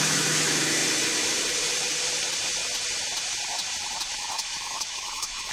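Hard techno track with its kick drum dropped out, leaving a hissing noise wash and a low held tone. The tone dies away about a second in, while the hiss slowly fades.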